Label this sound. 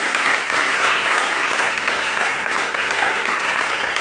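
applause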